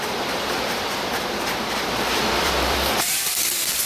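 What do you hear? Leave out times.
Brush scraping and dabbing wet black tile grout into the crevices of a foam-and-cement rock background, an irregular run of scratchy strokes and small clicks.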